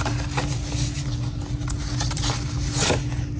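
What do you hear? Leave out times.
Paper pages and card being handled on a table: scattered soft rustles and light taps, over a steady low hum.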